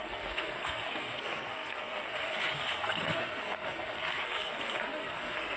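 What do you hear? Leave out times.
Shallow, muddy stream rushing over rocks, with feet splashing and sloshing as people wade through it.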